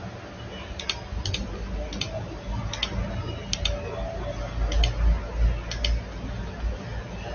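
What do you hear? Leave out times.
Computer mouse clicking: a dozen or so sharp clicks at irregular intervals, some in quick pairs, over a low background hum.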